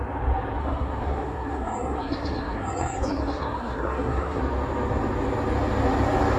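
Network Rail Class 73 locomotives approaching with their train, the sound of the train growing steadily louder throughout. A few short bird chirps come about one and a half to two and a half seconds in.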